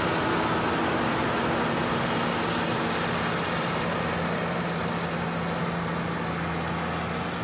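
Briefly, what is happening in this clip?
Yanmar AG600A rice combine harvester running as it cuts and threshes rice, a steady engine hum with machinery noise that slowly fades as the machine moves away.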